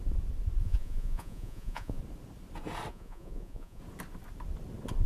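Scattered light clicks and taps of small plastic model-train parts being handled, with low bumps in the first second and a short rustle about three seconds in.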